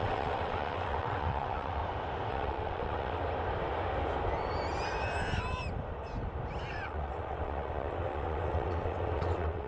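Aircraft engines running loud and steady: a dense rumble with a hiss above it. A few short, high, sliding chirps come through about halfway.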